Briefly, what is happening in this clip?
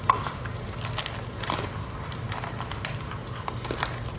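Two puppies crunching dry kibble from a stainless steel bowl: steady, irregular chewing and crunching.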